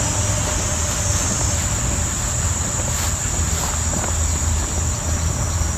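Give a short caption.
Steady high-pitched chorus of insects such as crickets.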